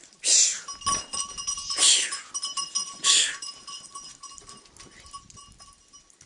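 A man hissing 'shhh' three times, about a second apart, to drive goats on, with a faint steady ringing note underneath.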